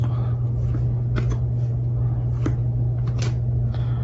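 Panini Prizm trading cards being flipped through by hand: a handful of light clicks and slides of card against card, over a steady low hum.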